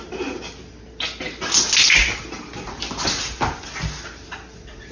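Stifled, sputtering snorts and breaths from people holding water in their mouths while trying not to laugh. The loudest burst comes about two seconds in.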